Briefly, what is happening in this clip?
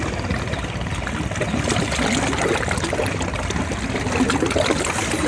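River waves lapping and sloshing against a concrete-block embankment, with light splashing from people swimming close by. A steady, irregular wash of water.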